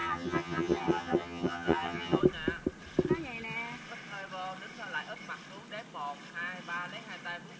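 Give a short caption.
High-pitched voices talking and calling out, unclear words.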